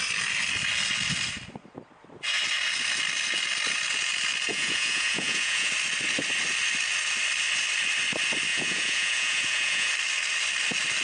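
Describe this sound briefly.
Steam jetting from an Optima Steamer's hand tool in a steady, loud hiss, with faint knocks from the tool being moved.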